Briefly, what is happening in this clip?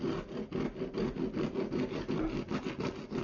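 Knife sawing back and forth through the crispy crust of a round jalapeño-cheddar loaf, a rasping crunch with each quick stroke.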